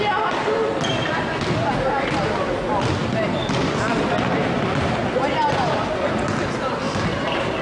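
A basketball being dribbled on a hardwood gym floor, bouncing repeatedly, with voices shouting in the gym.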